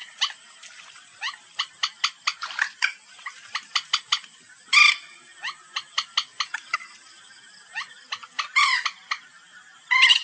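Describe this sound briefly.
Common moorhen calling: a string of short, sharp clucking notes.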